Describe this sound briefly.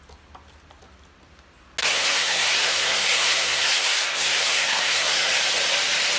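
Gravity-feed air spray gun spraying paint.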